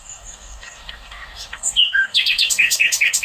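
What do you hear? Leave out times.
Common nightingale singing.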